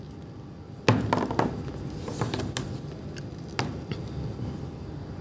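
Handling noise from a leather belt with a metal automatic ratchet buckle: a sharp click about a second in, a short run of clicks and rustling, then one more click past the middle.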